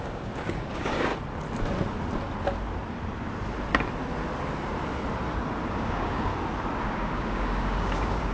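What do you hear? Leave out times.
Longboard wheels rolling over pavement, a steady rumble with a few sharp clicks, under city road traffic.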